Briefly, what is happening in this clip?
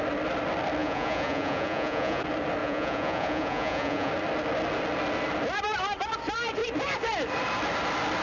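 Two-stroke motocross bikes racing, their engines revving up and down in repeated bursts of rising and falling pitch over a steady background din.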